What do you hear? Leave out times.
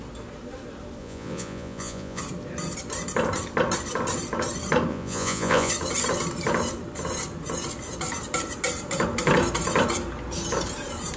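Wire whisk stirring thick yogurt and cornstarch in a stainless steel pot, its metal wires scraping and clinking against the pot in quick, irregular strokes.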